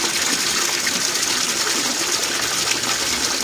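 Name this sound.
pouring water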